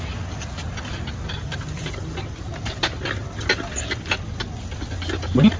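Scattered pops and crackles from meat grilling over a charcoal kettle barbecue, coming thicker past the middle, over a steady low wind rumble on the microphone. A brief low rising sound comes near the end.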